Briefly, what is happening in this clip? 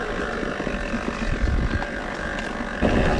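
Mountain bike riding over rough ground, with a steady rattle and rumble under wind buffeting the microphone.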